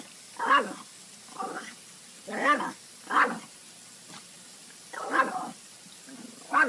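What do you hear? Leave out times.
Golden retriever howling in long held notes.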